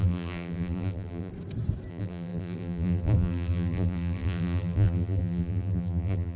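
Handling noise of a fabric cover being pulled over a sailboat's deck hatch and the hatch lid being worked: light rustling with three sharp knocks, over a steady low rumble.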